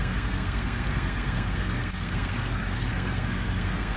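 A steady low hum with a light metallic click about two seconds in, from mechanical seal parts being handled and pushed into place.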